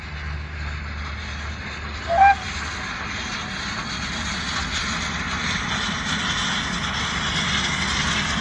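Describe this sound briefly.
A GWR steam locomotive hauling a train of coaches passes by, working steam. The rumble swells as it draws level and eases off as it runs away.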